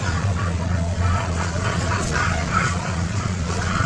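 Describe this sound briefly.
A steady low rumble.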